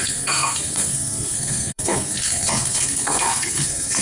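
Tempering spices (mustard seeds, urad dal, chana dal and cumin) frying in hot coconut oil: a low sizzle with irregular crackling pops.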